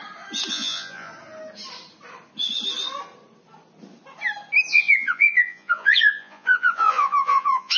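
White-rumped shama singing: a few short harsh, raspy notes, then from about halfway a loud run of clear whistled notes and glides, with a fast falling series of rapid notes near the end and a sharp rising whistle at the close.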